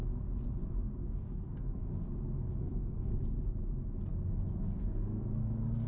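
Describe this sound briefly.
A BMW's engine and tyre noise heard from inside the cabin while lapping a circuit. The engine note rises as it accelerates and drops off for the corners, over a constant low road rumble with faint scattered ticks.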